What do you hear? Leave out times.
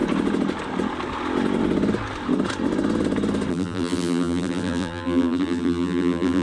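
KTM 300XC two-stroke dirt bike engine running at low revs, the throttle opened and closed in short surges.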